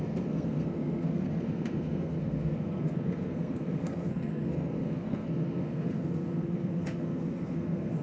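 Airliner cabin noise during taxi: the engines run at low power as a steady, even hum, with a few faint clicks now and then.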